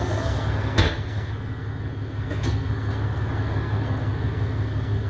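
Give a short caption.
Alexander Dennis Enviro400 MMC double-decker bus idling steadily at a stop, heard from inside the lower deck.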